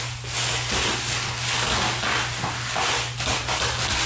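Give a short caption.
Plastic stretch wrap being pulled and torn off a large cardboard box, crinkling and crackling in irregular bursts.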